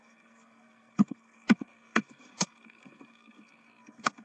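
Computer keyboard keystrokes typed one at a time, about six sharp clicks at uneven spacing, over a faint steady electrical hum.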